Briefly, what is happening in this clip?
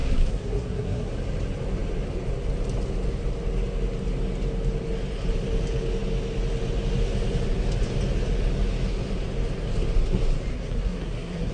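Steady engine and tyre rumble inside the cabin of a moving road vehicle, with a constant hum.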